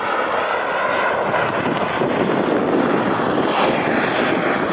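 Turbine engine of a radio-controlled model jet in flight, a steady whining rush that swells as the jet passes low about halfway through, then eases off.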